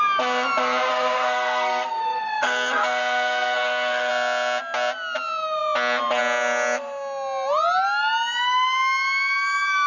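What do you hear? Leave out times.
Fire engine responding with a Federal Q2B mechanical siren: it winds down slowly.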